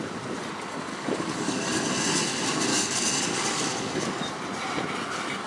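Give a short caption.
Freight train's tank cars and flatcars rolling past, steel wheels clacking over the rail joints, with stretches of high-pitched wheel squeal that come and go.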